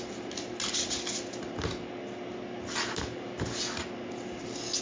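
Tarot cards being handled over a table: a handful of short, separate sounds of cards flicked, slid against each other and set down.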